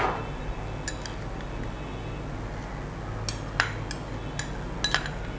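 A few light clinks of kitchenware between about a half and four and a half seconds in, over a steady low hum.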